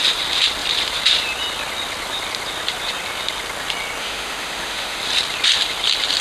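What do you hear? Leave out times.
A deer's footsteps crackling in dry leaf litter close to a trail camera, in two bunches of sharp crackles, over the camera microphone's steady hiss.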